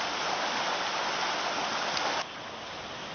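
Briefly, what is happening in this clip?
A shallow, fast-flowing river rushing steadily over stones and rocks.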